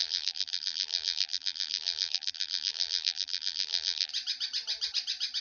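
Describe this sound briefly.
Long-tailed shrike giving the fast, harsh rattling chatter it copies from the Oriental dollarbird. It starts as one long unbroken rattle.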